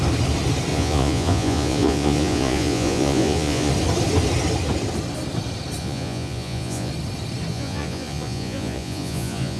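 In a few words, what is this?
steam whistle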